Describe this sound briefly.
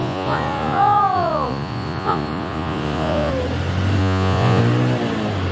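Riding a motor scooter in city traffic: engine running under a steady rush of wind and road noise, with passing vehicles.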